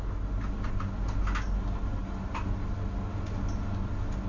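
Wooden spatula stirring and scraping a thick onion-tomato masala in a non-stick frying pan, with several short scrapes and taps against the pan, as the masala is sautéed until the oil separates. Under it runs a steady low mechanical hum.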